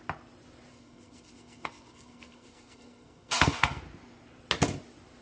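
Handling of a metal-faced plastic flat grater, set down on a plastic cutting board: two light clicks, then two louder clattering knocks about a second apart in the second half.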